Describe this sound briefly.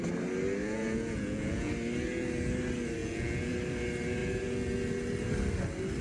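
Yamaha snowmobile engine running under way, its pitch rising and falling with the throttle over a steady rush of noise.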